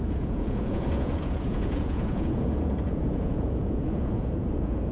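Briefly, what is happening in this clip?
Freight train running steadily on the rails, heard from aboard one of its cars.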